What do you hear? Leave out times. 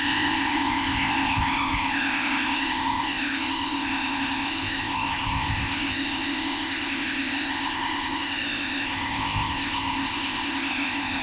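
Cinelog 35 cinewhoop FPV drone's brushless motors and ducted propellers whining steadily in flight.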